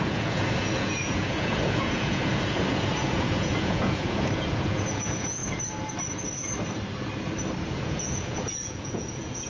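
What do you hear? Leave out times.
Andrew Barclay 0-4-0 saddle-tank steam locomotive No. 11 passing close by with a short goods train of wagons.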